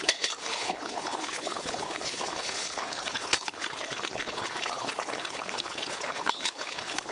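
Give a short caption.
Rice and jackfruit in spiced water boiling hard in a large aluminium pot: a steady bubbling and seething. A few sharp knocks stand out over it.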